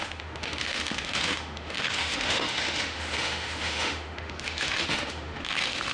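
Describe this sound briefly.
Clear plastic bags holding plastic model-kit runners crinkling and crackling in irregular bursts as they are handled and lifted out of a box.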